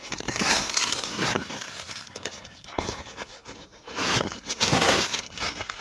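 Irregular rustling and crunching of dry leaf litter and twigs, mixed with handling noise from the phone being moved about close to the ground.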